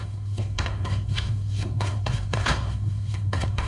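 Tarot cards being shuffled by hand: a run of quick, irregular card flicks and slaps over a steady low hum.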